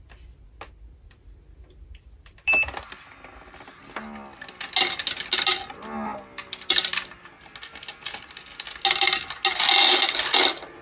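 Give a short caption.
Automatic pet feeder dispensing dry kibble after its button is pressed.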